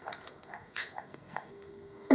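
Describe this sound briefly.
Glass beer bottles handled on a wooden table.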